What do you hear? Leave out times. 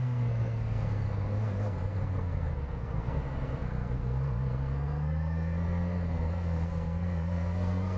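Motorcycle engine running under way, its pitch rising and falling repeatedly as the bike speeds up and eases off, over steady wind and road noise.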